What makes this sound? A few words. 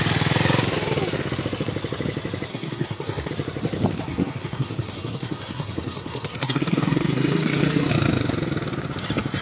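motorcycle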